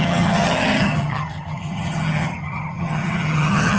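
Lifted diesel pickup truck revving hard as it spins its tyres in loose sand, with the hiss of flung sand. The engine eases off about a second in, then revs back up with a rising pitch.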